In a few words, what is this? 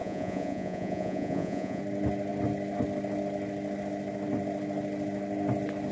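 washing machine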